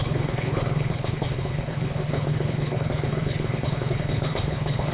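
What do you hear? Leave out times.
Kawasaki Ninja RR's two-stroke single-cylinder engine idling steadily through an aftermarket racing exhaust, a fast, even run of exhaust pulses.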